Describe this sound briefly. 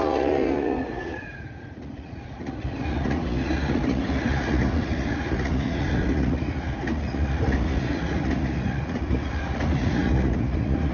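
Steady rumble and clickety-clack of a Union Pacific double-stack intermodal train rolling past close by. Over it.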